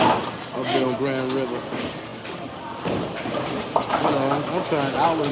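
Speech: people talking, with a few faint knocks in between.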